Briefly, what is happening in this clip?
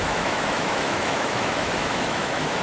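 Fast-flowing stream rushing over rocks.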